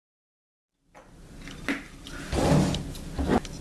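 Dead silence for about a second, then faint room sound with a few small clicks and knocks.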